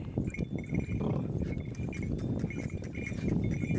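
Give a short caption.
Horse walking on a dirt track, a small harness bell jingling steadily in time with its steps over the rough, muffled sound of its hooves and movement.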